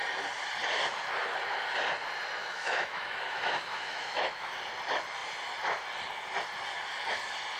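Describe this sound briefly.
Narrow-gauge steam locomotive starting a train.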